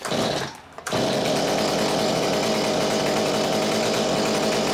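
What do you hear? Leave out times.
A STIHL MS210 chainsaw's single-cylinder two-stroke engine gives a short burst.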